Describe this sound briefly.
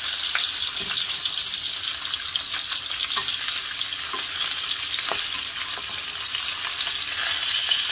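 Rui fish steaks sizzling in soybean oil in a nonstick frying pan over low heat: a steady frying hiss with a few scattered clicks as a spatula turns the pieces over.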